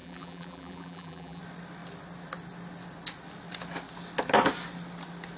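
Small craft scissors snipping a paper strip, a few sparse light clicks, with one louder knock about four seconds in.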